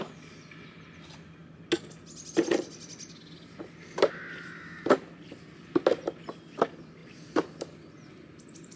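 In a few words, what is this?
yard work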